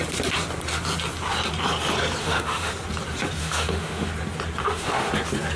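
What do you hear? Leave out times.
Golden retriever puppies milling about together: scattered light knocks, scuffs and rubbing.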